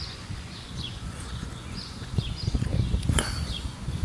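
A man sipping beer from a pint glass, with soft mouth and swallowing sounds and a few small clicks, the loudest about three and a half seconds in, over a low rumble.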